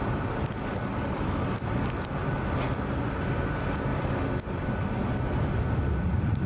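Steady, low jet-engine noise from military aircraft climbing away just after takeoff.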